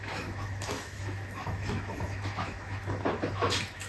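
Close-miked eating sounds: chewing and wet mouth noises from a man eating rice and eggplant omelette by hand, with irregular small clicks. There are a few sharper sounds near the end.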